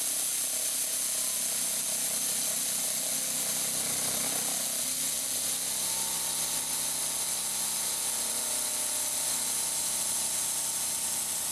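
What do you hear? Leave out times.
Milling machine cutting a brass gear with a quarter-inch end mill under a coolant spray, roughing out the waste between the spokes: a steady loud hiss over a machine hum whose tones shift a few times.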